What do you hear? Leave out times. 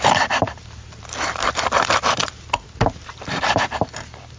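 Knife sawing and chopping through crispy fried pork belly on a wooden chopping board: repeated crackling crunches of the skin under the blade and sharp knocks of the blade on the wood, in irregular clusters.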